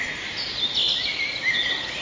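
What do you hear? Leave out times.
Wild songbirds singing and calling, with many short chirps and falling notes overlapping throughout.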